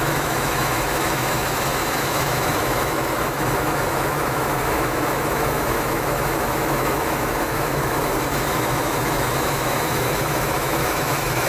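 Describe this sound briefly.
Fighter jet's engines running with a loud, steady noise that holds the same level throughout, with a thin high whine on top.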